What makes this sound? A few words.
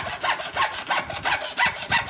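hand saw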